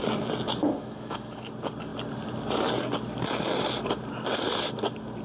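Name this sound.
noodle slurping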